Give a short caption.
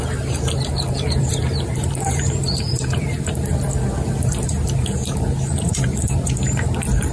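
A cat chewing wet cat food from a plate: faint, irregular small wet clicks and smacks.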